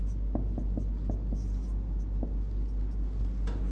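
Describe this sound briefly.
Marker pen scratching and ticking on a whiteboard in many short strokes as Arabic script is written, over a steady low hum.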